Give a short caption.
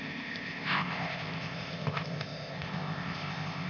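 Outboard motor of a small inflatable boat running at speed, a steady engine note over wind and water noise.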